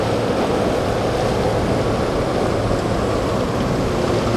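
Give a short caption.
Steady rush of wind on the microphone over breaking surf.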